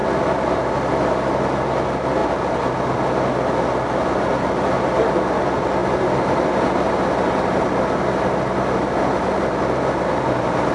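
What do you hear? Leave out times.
Cessna 172's piston engine and propeller droning in the cockpit, mixed with steady rushing airflow, on final approach.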